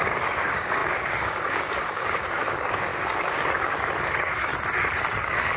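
Steady noise of riding a bicycle along a paved road: wind and tyre hiss, with a faint constant high-pitched buzz underneath.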